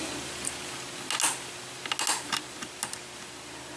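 Small metallic clicks of a hook pick working the pin stack inside a five-pin ISEO lock cylinder held under a tension wrench: a pair of clicks just over a second in, a quick cluster a little after two seconds, then a couple of faint ticks. The pick is probing for pin 1, which is giving feedback but has not set.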